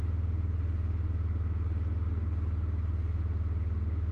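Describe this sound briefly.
Porsche 718 Boxster's turbocharged flat-four engine running under way at low revs.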